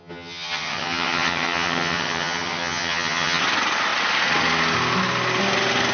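Outdoor street ambience: a steady wash of noise with an engine-like hum of traffic. From about two-thirds of the way through, a few faint held tones change pitch in steps.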